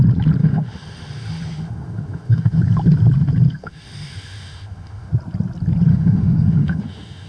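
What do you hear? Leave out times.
Scuba regulator breathing underwater.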